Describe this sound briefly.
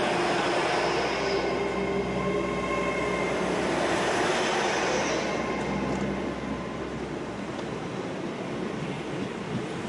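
A GWR Hitachi Intercity Express Train (Class 800-series) running past along the platform. Its wheels rumble on the rails under a steady whine, and the sound swells and fades several times as the carriages go by.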